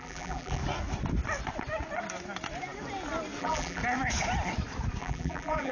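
Outdoor voices talking and calling out, several times, over scattered thuds of footsteps from players running on a dirt field.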